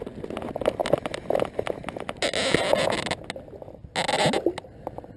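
Fly reel and line handling while a hooked sea trout is played close in: irregular clicking and rustling. A louder rush of noise lasting about a second comes two and a half seconds in, and a shorter one comes near the end.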